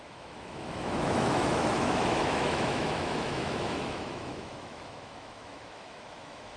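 Ocean surge breaking against the jagged limestone shore at the blowholes: a rush of water noise that builds about half a second in, stays loud for about three seconds, then dies away.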